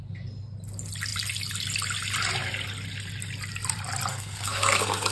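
Water poured in a stream into a glass bowl, splashing and gurgling as the bowl fills; the pour starts about half a second in and stops shortly before the end. A low steady hum runs underneath.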